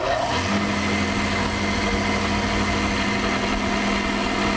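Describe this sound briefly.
Electric power sanding tool running while sanding glued leather.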